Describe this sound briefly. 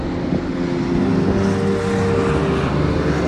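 Boeing 757-200's twin turbofan engines at takeoff thrust as the airliner rolls down the runway.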